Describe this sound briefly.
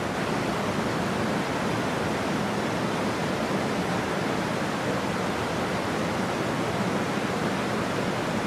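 Small waterfall cascading over rocks.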